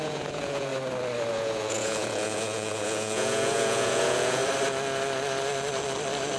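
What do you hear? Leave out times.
Onboard sound of an Easykart's two-stroke racing kart engine at race pace.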